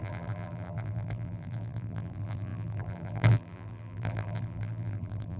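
Short-circuiting power line arcing on a utility pole: a steady low hum with scattered crackling snaps, and one loud sharp bang about three and a half seconds in.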